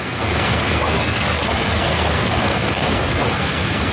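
Pressure-washer jet hissing steadily as it sprays water onto a foam-covered tractor's wheel and body, swelling about half a second in, over a steady low motor hum.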